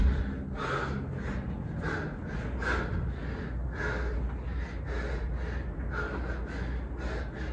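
Rapid, heavy gasping breaths of a man working hard in a workout, between one and two breaths a second, with a single thump just after the start.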